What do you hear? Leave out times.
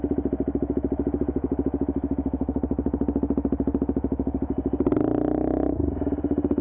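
Motorcycle engine heard from the rider's bike-mounted camera while riding.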